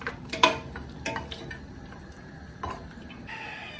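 Long metal spoon stirring in a stainless steel pot, clinking against the side several times about a second apart.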